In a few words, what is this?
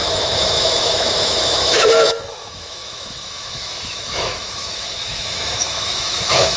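steam locomotive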